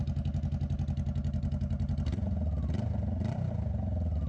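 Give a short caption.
2013 Honda CBR500R's parallel-twin engine idling with its stock slip-on muffler removed, so it exhausts straight out of the bare link pipe: a loud, even, rapid pulsing.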